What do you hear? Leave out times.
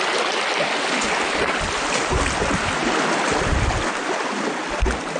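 Surf washing on the shore, heard as an even hiss with wind on the microphone.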